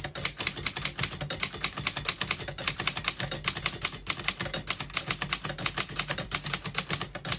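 1956 Underwood Universal portable typewriter being typed on at a steady pace: a fast, even run of typebar strikes against the platen, about seven a second.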